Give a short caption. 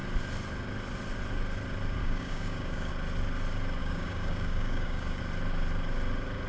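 Small Rhino speedboat's outboard motor running underway, with a steady rush of wind and water.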